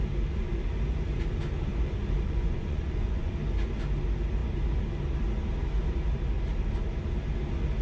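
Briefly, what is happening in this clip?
High-speed train running at speed: a steady low rumble.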